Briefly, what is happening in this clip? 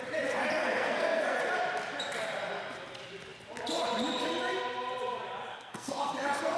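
Basketball bouncing and players moving on a hardwood gym floor during a live defensive drill, with players shouting calls throughout, in a large gym hall.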